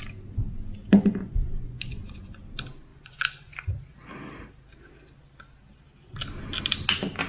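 Small metal clicks and scrapes as an Allen key backs a screw out of a rifle scope mount and the loosened parts are handled, with a denser run of clicks and rattles about six and a half seconds in.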